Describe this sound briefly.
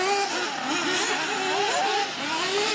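Several nitro RC buggies' small two-stroke glow engines revving at high pitch, overlapping. Each engine's pitch climbs and drops over and over as the cars accelerate and brake around the track.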